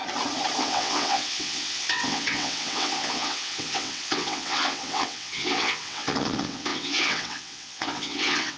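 Onion and spice masala sizzling in oil in a metal pot while a spatula stirs and scrapes through it, a stroke about every second.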